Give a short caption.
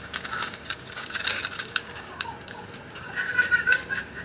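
Strips of used plastic packing strap being handled and woven by hand, giving scattered light clicks and scrapes of plastic on plastic and on the floor.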